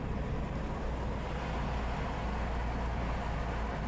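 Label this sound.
car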